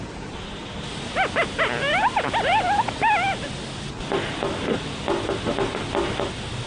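A quick run of squeaky chirps that bend up and down in pitch, then about nine sharp knocks of a knife chopping button mushrooms on a cutting board, a few to a second.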